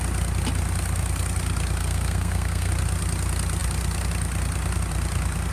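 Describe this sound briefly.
Vintage tractor engine running steadily while pulling a plough.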